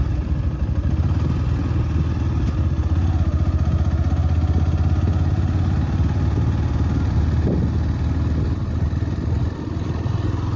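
Motorcycle engine running steadily as the bike is ridden along, with a single short knock about seven and a half seconds in.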